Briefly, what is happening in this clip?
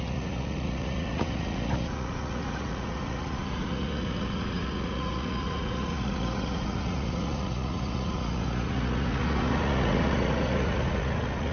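Bandit SG40 stump grinder's engine running steadily under a loud, even drone.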